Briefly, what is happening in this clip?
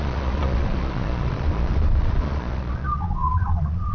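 Short bird chirps scattered over a steady low rumble and hiss.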